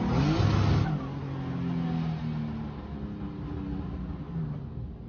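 Turbocharged BMW M50/M52 straight-six in an E36, heard from inside the cabin, pulling hard with its revs climbing and a loud turbo rushing hiss that cuts off sharply about half a second in. The engine then drops to a lower, steadier run, easing off.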